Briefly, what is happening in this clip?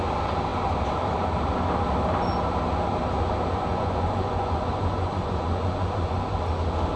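Tram running steadily along its rails, heard from inside the front of the car: an even rolling rumble with a low motor hum.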